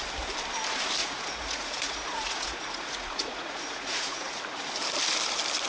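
Water splashing and sloshing over a steady rush of a stream, with a louder splash about five seconds in.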